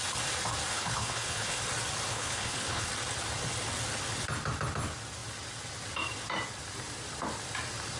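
Tomato, pepper and minced-beef sauce sizzling in a frying pan while a wooden spoon stirs through it. About halfway through come a few short knocks and clinks of the spoon against the pan.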